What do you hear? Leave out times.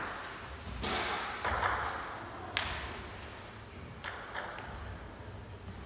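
Table tennis ball clicking sharply on bats and table: scattered single bounces.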